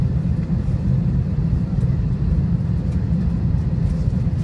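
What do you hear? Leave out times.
Airliner cabin noise: a steady low rumble.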